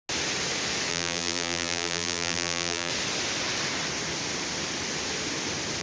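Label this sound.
stream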